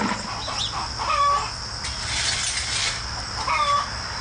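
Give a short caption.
A flock of hens clucking.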